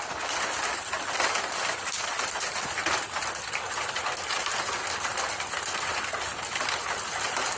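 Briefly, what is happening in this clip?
Rain falling steadily on a paved floor, a continuous hiss with many individual drops ticking through it, and a steady high-pitched tone behind it.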